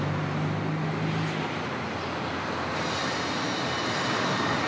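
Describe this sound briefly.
A steady, noisy ambient rumble with faint humming tones that come and go in slow waves.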